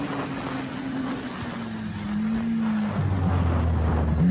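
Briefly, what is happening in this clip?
Snowmobile engine running at trail speed.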